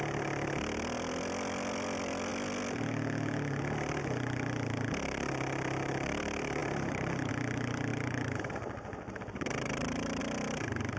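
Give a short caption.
Honda TRX700XX sport ATV's single-cylinder four-stroke engine, fitted with an FMF exhaust header, running hard on the trail, its pitch rising and falling as the rider shifts and rolls on and off the throttle.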